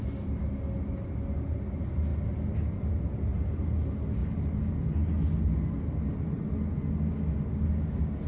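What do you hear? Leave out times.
Inside a moving tram.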